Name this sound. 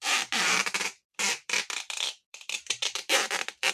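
adhesive tape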